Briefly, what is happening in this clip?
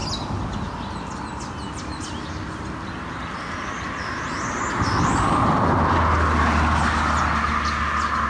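Birds chirping and calling over quiet outdoor ambience.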